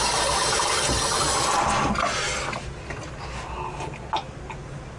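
Water running into a glass jug, stopping about two and a half seconds in, followed by a few faint knocks.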